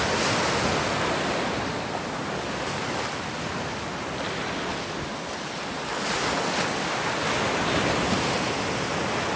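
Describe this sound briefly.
Ocean surf.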